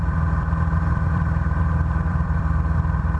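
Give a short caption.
Light single-engine airplane's engine and propeller running steadily in flight, heard from inside the cockpit.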